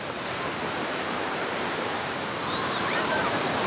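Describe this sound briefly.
Surf washing onto the beach.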